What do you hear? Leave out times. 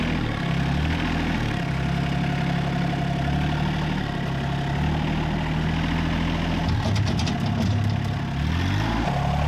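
Compact tractor engine running under load while its front loader moves and dumps sawdust. The engine speed drops and rises a few times.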